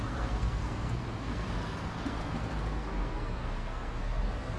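Street traffic noise with a car moving slowly close by, over a steady low rumble.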